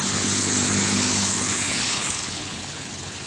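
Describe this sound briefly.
A motor engine hums steadily.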